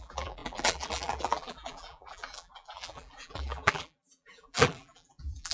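Cardboard hobby box and foil card packs scraping and rustling as a pack is pulled out of the box by hand, with a few sharp ticks as it is handled and set down about four to five seconds in.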